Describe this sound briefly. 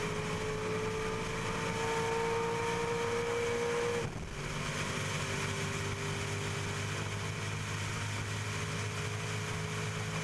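AC Cobra's V8 engine under racing load, heard from the open cockpit. It pulls up through the revs.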